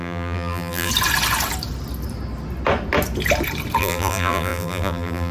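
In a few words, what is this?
water tap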